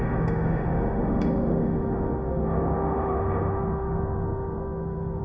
Soundscapes > Other
Text-AeoBert-Pad-07
strings, dischordant, swells, wind